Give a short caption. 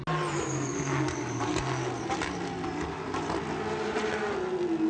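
Race car engines running at speed, their pitch rising and falling as they rev and pass.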